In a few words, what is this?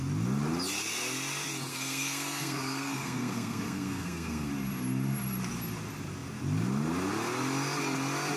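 SUV engine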